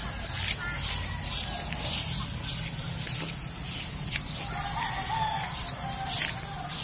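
A rooster crowing faintly, one wavering call about a second and a half long, starting about four and a half seconds in, over the scattered crunch of footsteps on a gravel path.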